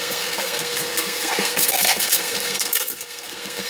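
Scattered light clicks, taps and rubbing as a bed frame and mattress are wiped down and things are handled, over a steady low hum.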